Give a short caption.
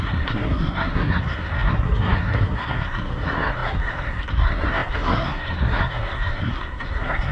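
Wind buffeting an action camera's microphone on a moving mountain bike, with the knobby tyres rolling over a dirt-and-gravel trail and small rattles and ticks from the bike.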